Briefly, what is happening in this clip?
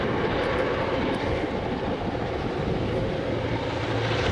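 Diesel locomotives of an approaching freight train heard from a distance.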